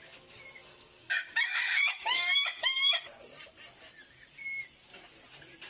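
A rooster crowing once, a loud call lasting about two seconds that starts about a second in.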